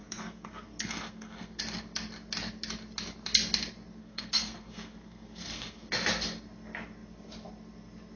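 A metal spoon clinking and scraping against a small glass bowl, tapping salt out into a pot of water. It is a quick uneven series of clinks, a few louder, that stops about six and a half seconds in.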